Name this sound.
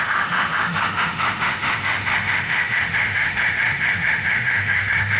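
model steam locomotive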